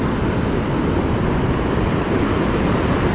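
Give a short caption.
Ocean surf breaking and washing up a sandy beach, a steady rushing noise, with wind rumbling on the microphone.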